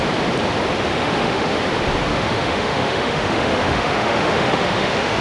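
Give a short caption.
Steady rush of ocean surf with wind on the microphone, even and unbroken throughout.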